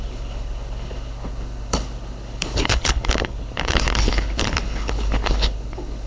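Computer keyboard and mouse clicking in a quick, irregular run of sharp taps for about four seconds, starting about one and a half seconds in, over a steady low electrical hum.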